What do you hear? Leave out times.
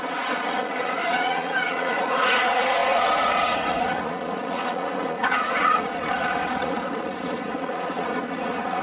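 Peugeot 206 race cars' engines revving and easing off as they run through the corners, over a steady droning tone underneath.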